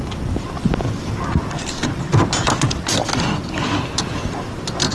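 Scattered light clicks and rattles of a tape measure being handled by a monkey, its metal blade pulled out and tapping on the trampoline mat.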